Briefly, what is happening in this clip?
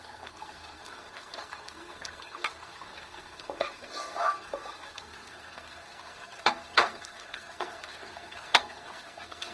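Spatula scraping fried chicken pieces out of a nonstick pan into a simmering cream gravy, over a steady low sizzle.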